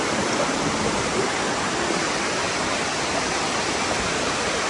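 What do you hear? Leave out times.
Steady, even rushing noise with nothing standing out from it.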